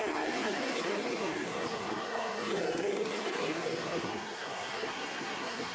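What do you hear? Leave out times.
Mercedes-Benz W221 S320 CDI's V6 diesel engine through an MEC Design aftermarket exhaust, heard at the tailpipes with the car standing still.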